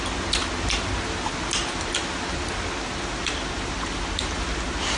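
A few faint, scattered clicks of chopsticks against a plate as food is picked up, over quiet room tone.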